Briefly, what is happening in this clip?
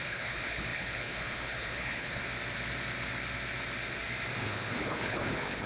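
Motor and propeller of a small remote-controlled aircraft, heard from its onboard camera.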